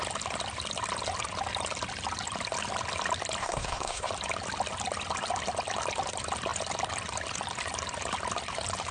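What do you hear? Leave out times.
Shallow rocky stream running over stones: a steady, even splashing and gurgling of water.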